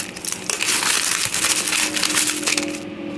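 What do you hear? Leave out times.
Plastic poly mailer bag being opened and handled, with irregular crinkling and rustling of plastic and packaging as the contents are pulled out.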